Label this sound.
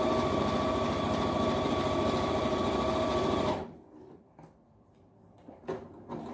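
sewing machine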